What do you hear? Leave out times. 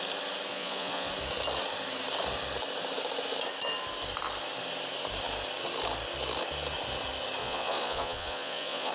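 Electric hand mixer running steadily, its beaters whisking egg white with vanilla and caster sugar in a glass bowl, with a few sharp clinks as the beaters knock the glass.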